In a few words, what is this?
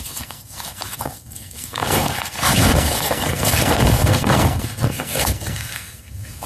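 fabric rustling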